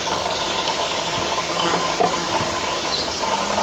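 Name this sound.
ambience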